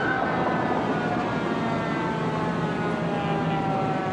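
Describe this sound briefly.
Fire engine siren wailing.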